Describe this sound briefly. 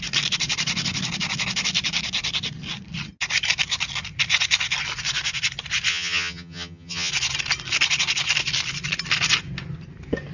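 Rusty steel blade of a pair of pruning shears being scrubbed by hand to take off the rust.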